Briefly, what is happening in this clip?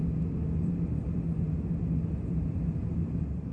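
An Airbus A380's jet engines and rushing airflow heard from inside the passenger cabin: a steady low roar with a faint hum, as the airliner climbs out after takeoff.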